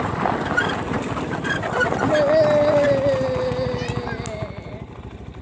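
Off-road go-kart running, with a steady whine that falls slowly in pitch as the kart slows. The noise dies down near the end as it comes to a stop.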